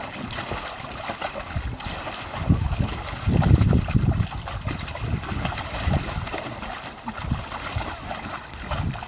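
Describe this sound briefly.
A German shepherd splashing and pawing in the water of a small children's paddling pool, with irregular sloshes and splashes.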